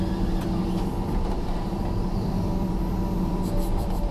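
John Deere 200LC excavator's diesel engine and hydraulics running steadily under load, heard from inside the cab as the machine swings and dumps a bucket into a dump truck. The drone holds a steady pitch, with a few faint light clicks near the end.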